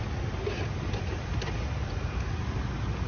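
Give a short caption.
Steady low hum of an airliner cabin's air and ventilation noise, with a few short crinkles and clicks as a plastic-wrapped pillow and blanket pack is handled.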